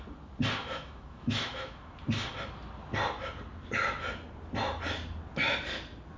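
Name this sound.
breathing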